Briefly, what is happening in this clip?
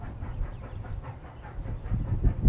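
NSW 36 class 4-6-0 steam locomotive 3642 working hard up a grade.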